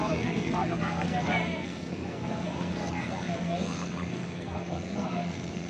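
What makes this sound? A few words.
outboard motor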